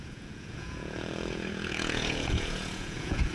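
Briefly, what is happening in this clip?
Motorcycle engine running steadily at low speed in slow traffic, with wind and road noise.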